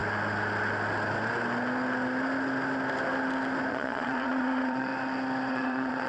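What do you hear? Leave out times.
Onboard sound of an electric 1400 mm Airfield T-28 RC plane in flight: its brushless motor and propeller running with a steady high whine.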